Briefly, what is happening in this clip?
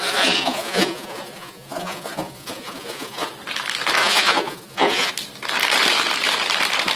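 Plastic packaging film crinkling and rustling as it is pulled and handled, along with knocks from the cardboard box and foam packing while a laptop is unpacked. The rustling comes in irregular stretches with sharp clicks.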